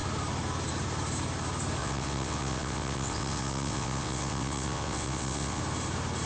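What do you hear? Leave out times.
Steady low engine rumble of a running vehicle.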